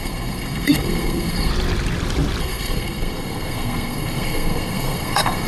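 A metal spoon clinks sharply once against a terracotta clay bowl about half a second in, with two fainter clicks near the end, over a steady low outdoor background noise.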